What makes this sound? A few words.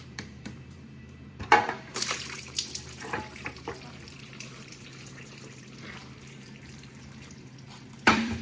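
cordless drill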